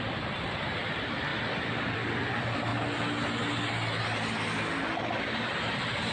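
Road traffic on a highway: cars and a motorcycle passing, with engine hum swelling in the middle over a steady wash of tyre noise.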